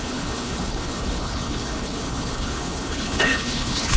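Food frying in a pan, a faint steady sizzle.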